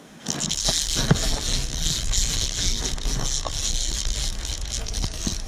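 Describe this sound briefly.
Baitcasting reel being cranked to retrieve line.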